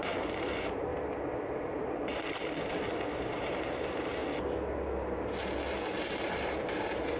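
Electric arc welding on a steel frame: the arc crackles and sizzles in three runs with short breaks between them as the welder strikes and stops.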